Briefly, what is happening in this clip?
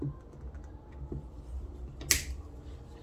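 Diagonal side cutters snipping the tails off cable ties on a wiring harness.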